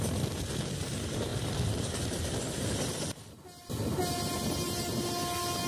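Running noise of a moving passenger train heard from its open door: wheels on rails and rushing air. After a brief drop in level about halfway, a train horn sounds one long, steady blast that carries on to the end.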